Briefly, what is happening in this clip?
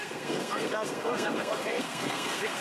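Busy street traffic, with cars and a motor scooter passing, under the voices of people talking nearby.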